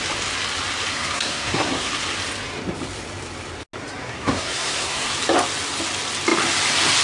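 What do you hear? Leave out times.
Watermelon rind and shrimp frying in a pan, sizzling steadily, while a spatula stirs them and scrapes and taps against the pan now and then.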